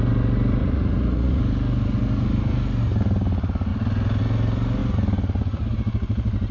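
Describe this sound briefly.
ATV engine running while riding along a dirt trail.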